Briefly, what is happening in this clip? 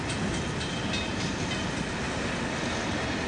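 A long freight train of covered goods wagons rolling past close by. Its wheels click in a steady rhythm over rail joints.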